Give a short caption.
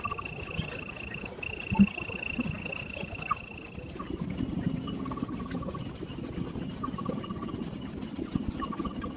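A chorus of small calling animals.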